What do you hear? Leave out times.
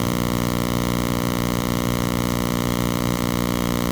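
A steady, unchanging low hum made of many evenly spaced overtones.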